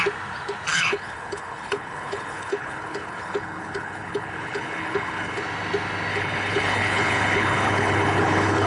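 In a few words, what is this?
waterfowl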